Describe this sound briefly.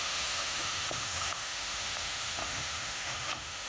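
Pork curry sizzling in a hot aluminium pot after a splash of water, stirred with a wooden spoon that knocks the pot a few times; the sauce has caught and scorched a little on the bottom.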